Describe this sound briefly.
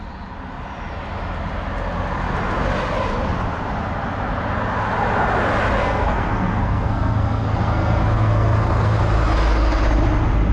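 Road traffic on a street: cars pass one after another, each swelling and fading.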